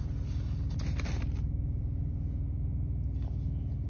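Steady low rumble of an idling diesel truck engine. About a second in there are brief rubbing and rustling sounds of a baby wipe on a glass pan lid.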